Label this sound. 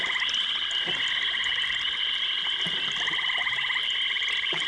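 frogs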